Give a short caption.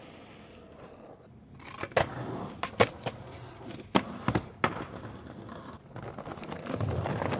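Skateboard wheels rolling over street pavement, with repeated sharp clacks of the board popping, landing and slapping down.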